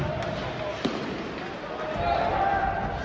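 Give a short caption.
Ice hockey sticks and puck clacking on the ice in an indoor rink.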